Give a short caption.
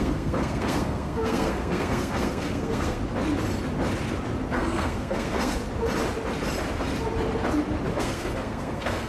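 R62A subway train running over an elevated steel structure: a steady rumble with irregular clacks of the wheels over rail joints, and a few short wheel squeals.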